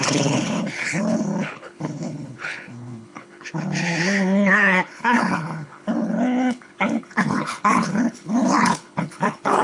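Springer spaniel growling in play as it tussles with a hand: a run of short growls, with one longer wavering growl about four and a half seconds in and several sharp short sounds in the later part.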